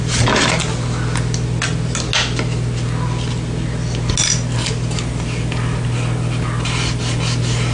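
Hard 3D-printed ABS plastic mount pieces handled and pressed together by hand: a short scrape near the start, a sharp click about two seconds in, a quick cluster of clicks about two seconds later, and a few lighter taps.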